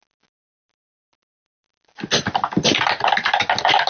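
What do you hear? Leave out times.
Typing on a typewriter-style computer keyboard with round keycaps.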